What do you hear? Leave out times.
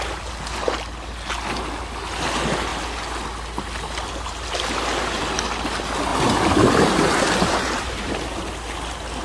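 Sea surf washing onto the shore as a steady noisy hiss.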